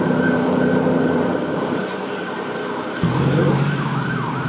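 Emergency-vehicle siren wailing up and down over city traffic noise, loudest in the second half. A low steady hum comes in suddenly about three seconds in.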